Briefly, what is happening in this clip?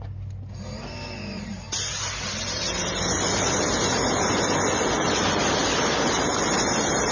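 Pressure washer jet spraying water onto rubber car floor mats.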